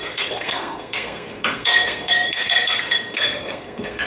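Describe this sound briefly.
Metal spoons and forks clinking and scraping against ceramic bowls as three people eat noodles fast.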